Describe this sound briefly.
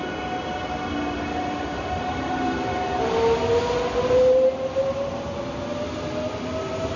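JR West 681-series limited-express electric train departing, its GTO-VVVF inverter whining in tones that rise in pitch as it accelerates past, over the rumble of wheels on rail.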